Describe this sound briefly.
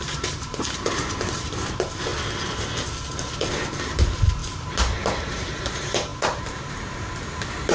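Shaving brush working warm shaving lather over a bearded face.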